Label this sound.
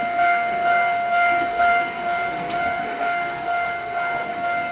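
crossing bell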